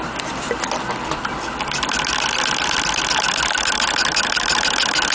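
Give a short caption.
Antique Willcox & Gibbs chain-stitch sewing machine stitching denim.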